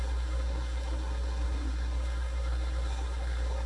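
Low, steady electrical mains hum with a stack of overtones, unchanging throughout.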